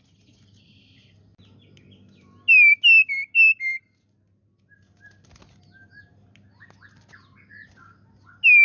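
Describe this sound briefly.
White-rumped shama, a female in breeding condition calling to draw males, giving a short phrase of a few quick, descending whistled notes.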